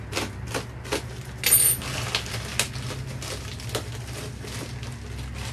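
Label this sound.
plastic wrapping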